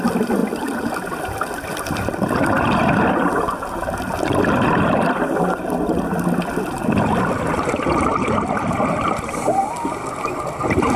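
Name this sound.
scuba bubbles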